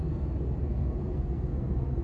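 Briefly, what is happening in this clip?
Steady, loud cabin rumble of an Airbus A320 airliner on approach, with engine and rushing airflow heard from inside the cabin. The sound holds even and unchanging throughout.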